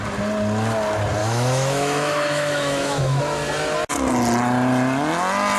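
Competition car engines revving hard through a tight slalom bend, the pitch rising and falling with throttle and gear changes. About three and a half seconds in, a sudden cut switches to another car whose engine rises in pitch and then drops again.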